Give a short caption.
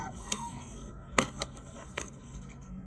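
Pennies being picked out of a clear plastic cup by hand: scattered light clicks and taps of coins against the plastic.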